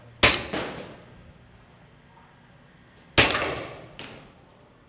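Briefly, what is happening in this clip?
Paintball shots cracking and echoing through a large indoor arena.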